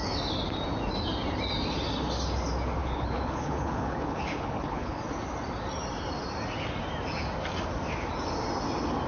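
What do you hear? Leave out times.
Woodland ambience: several birds chirping and calling in short, scattered notes over a steady background hiss.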